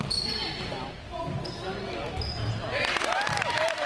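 A basketball bouncing on a hardwood gym floor as it is dribbled up the court, with short high squeaks of sneakers. From about three seconds in, spectators' voices and calls rise over it.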